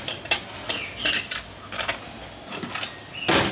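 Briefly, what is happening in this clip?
Plastic bag being handled to take out pieces of raw meat, a string of light crackling clicks.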